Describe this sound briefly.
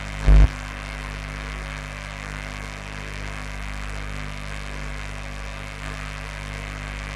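Steady mains hum and hiss of the recording chain.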